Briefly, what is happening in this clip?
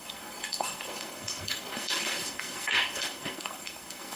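Eating noises of people chewing and biting fresh fruit at the table: scattered soft smacks and clicks.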